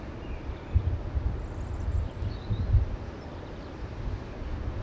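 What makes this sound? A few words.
outdoor ambience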